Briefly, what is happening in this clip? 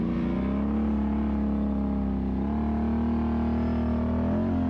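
ATV engine running at a steady throttle while riding, its pitch wobbling slightly with small throttle changes.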